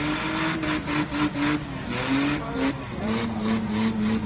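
Demolition derby car engines revving, their pitch rising and falling, with a run of sharp knocks about a second or two in.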